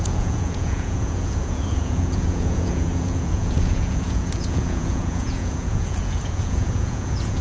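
European starlings and house sparrows feeding: scattered faint short chirps and pecking clicks, with a brief call right at the start, over a steady low rumble.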